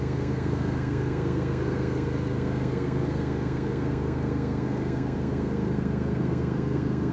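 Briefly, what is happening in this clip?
John Deere D140 riding lawn tractor's engine running steadily while the tractor is driven across grass.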